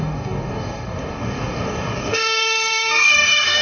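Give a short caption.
Truck traffic noise.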